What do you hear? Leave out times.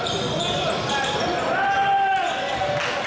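A basketball dribbled on a hardwood gym floor during play, with sneakers squeaking and players calling out, in a large gym.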